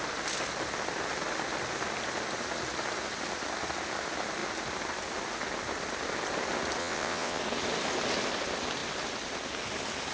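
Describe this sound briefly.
Steady, fairly heavy rain falling on the woods, with a few sharper drop hits.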